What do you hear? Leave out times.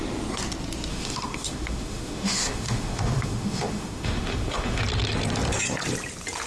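Raw wool being worked through the metal tines of a wooden hand comb: a run of scratchy rasping with many light clicks.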